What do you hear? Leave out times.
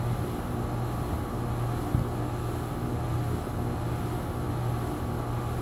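Crompton Greaves High Breeze ceiling fan coasting with its power cut: a steady low whir with a few faint clicks.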